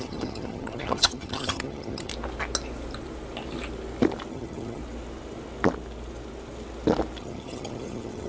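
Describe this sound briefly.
A person chewing and eating Filipino chicken curry.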